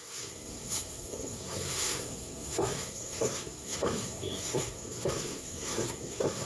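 Paratha frying in oil in a hot pan, sizzling steadily, while a folded cloth presses and pats it down in a run of soft regular pats, roughly one every half second or so.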